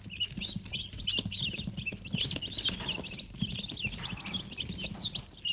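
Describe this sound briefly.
A brood of baby chicks and guinea fowl keets peeping constantly, many short high chirps overlapping, with a few soft knocks now and then.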